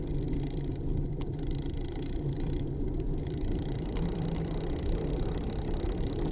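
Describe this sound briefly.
Wind and road rumble picked up by a camera mounted on a moving bicycle: a steady low rumble, with a few brief knocks from bumps in the road.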